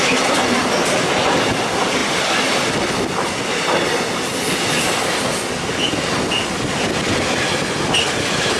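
Freight wagons of an intermodal train, loaded with semitrailers, rolling past at close range: a steady rumble of wheels on rail with clatter. A few short high squeals come from the train in the second half.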